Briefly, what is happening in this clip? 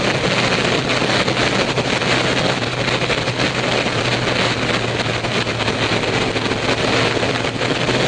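Motorcycle engine heard from a camera mounted on the bike, with wind rushing over the microphone. It runs steadily.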